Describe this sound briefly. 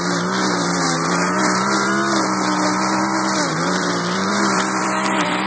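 A Skag 52-inch mower's engine shuts off.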